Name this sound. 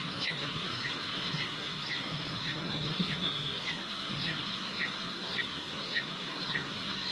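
eaglet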